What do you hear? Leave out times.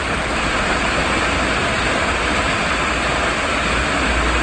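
Rippling, flowing water, a steady rushing sound with no breaks.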